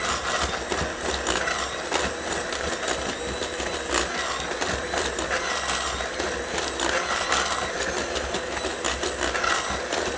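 Electric hand mixer running steadily, its beaters whipping thick royal icing in a glass measuring cup, with many small clicks over a low motor hum.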